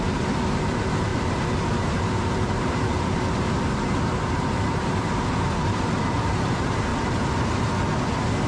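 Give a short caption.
John Deere 9570 STS combine harvesting corn, engine and threshing machinery running steadily under load: a loud, even drone with a few steady tones over a low rumble.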